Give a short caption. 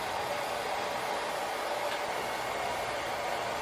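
Handheld hair dryer running steadily on its medium setting.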